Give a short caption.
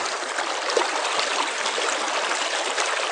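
Small river running over shallow riffles: a steady rush of flowing water, with a few soft low knocks now and then.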